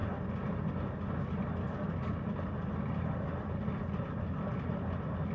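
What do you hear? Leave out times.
A steady low mechanical rumble from running machinery.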